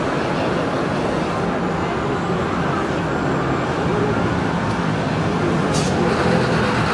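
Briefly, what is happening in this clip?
Steady city street traffic, with cars and trucks driving past.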